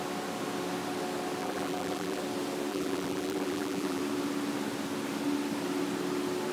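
Clear stream flowing: a steady rush of running water, with a faint steady hum of several low tones underneath.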